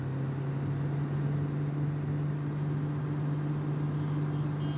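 Excavator-mounted vibratory pile hammer running steadily on a steel pile, a loud, even, low hum that comes up to full strength just at the start and holds.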